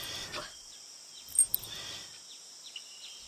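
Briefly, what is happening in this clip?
Dog sniffing.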